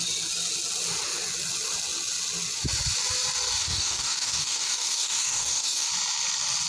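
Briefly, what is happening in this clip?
Homemade pressure spray bottle, made from a plastic soda bottle, hissing steadily as its nozzle sprays a continuous fine jet of water.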